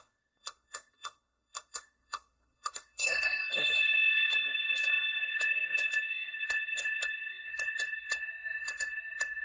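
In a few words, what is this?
clock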